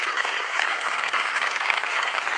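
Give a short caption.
Crowd applauding: many hands clapping at once, a dense, steady clatter.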